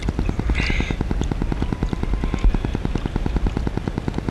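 Small waves lapping against a stand-up paddle board, with a short splash about a second in, over a fast, even low ticking.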